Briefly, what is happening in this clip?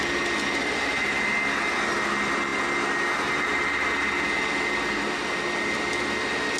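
Two Sanitaire upright vacuum cleaners running together while pushed over carpet: a steady motor drone with a high, even whine over it.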